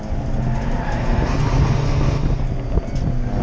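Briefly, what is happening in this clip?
Toyota Yaris D-4D diesel race car's engine heard from inside its stripped cabin while lapping a track. The engine note climbs repeatedly under acceleration and drops back at gear changes and braking, with frequent rattles and knocks from the bare interior.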